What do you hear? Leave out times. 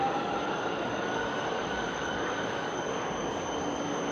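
Tram running on its rails.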